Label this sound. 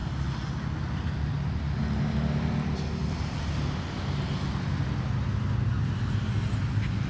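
fire extinguisher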